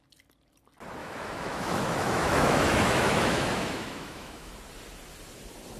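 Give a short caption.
Near quiet with a few faint clicks.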